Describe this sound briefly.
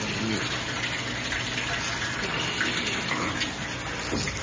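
Water from a pump outlet running steadily into a tub, with a few brief rustles of shade cloth being handled.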